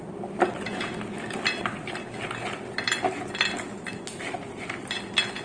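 Crisp fried macaroni papad pieces tumbling from a bowl onto a ceramic plate: scattered, irregular clicks and light clinks as the pieces land and settle.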